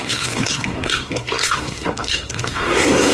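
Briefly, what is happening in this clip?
Close-miked eating of spicy meat on the bone: wet lip smacks, sucking and chewing, with meat being torn apart and disposable plastic gloves crinkling. A dense run of sharp little clicks and crackles with no pauses.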